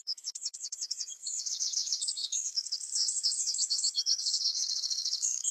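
A songbird singing faintly: several phrases of fast, repeated high chirps and trills.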